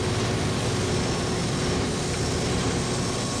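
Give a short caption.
Two CSX diesel locomotives working hard as they approach with a heavily loaded gondola train, their engines running in a steady low drone that builds as they near.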